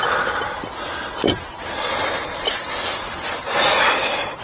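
Concrete paving slab piece scraping and rubbing as it is worked into place against the base of a timber post, with one sharp knock about one and a half seconds in and more scraping near the end.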